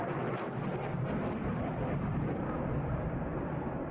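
Jet aircraft in flight, its engines giving a loud, steady roar.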